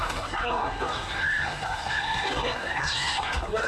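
Raised voices crying out during a scuffle over a bag, without clear words, with a shrill cry near the end.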